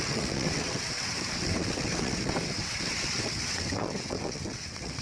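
Wind buffeting the microphone while skiing downhill, over the scraping hiss of skis sliding on packed snow.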